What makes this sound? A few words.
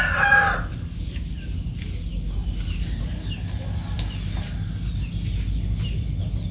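rooster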